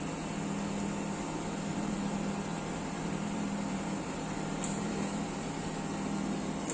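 Steady hum of the eight small electric pumps and their cooling fans on a distillation column's intermediate-fraction draw unit, all running. A few brief hissing ticks come at the start, about four and a half seconds in and near the end.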